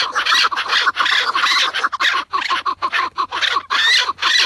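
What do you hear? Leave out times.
Several caged chukar partridges calling together in a rapid, continuous chorus of repeated notes.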